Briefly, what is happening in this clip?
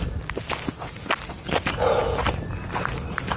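Footsteps crunching on loose gravel and dirt, uneven.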